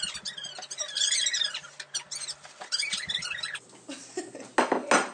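Plates and cutlery being handled at a table: a run of clattering and clinking, then two louder knocks about four and a half seconds in.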